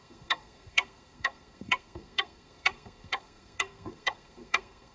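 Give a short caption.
Clock ticking.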